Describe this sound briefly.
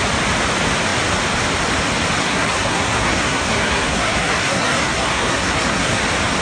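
Mountain creek's white water rushing down a cascade of rock ledges: a steady, unbroken rush of falling water.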